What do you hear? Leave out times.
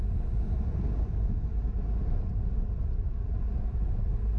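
Steady, loud wind rumble on the microphone of a GoPro carried by a bicycle racing at speed in a criterium pack.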